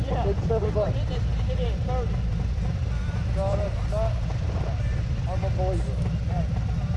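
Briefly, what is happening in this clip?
Two men talking over the steady low rumble of idling Harley-Davidson touring motorcycle engines.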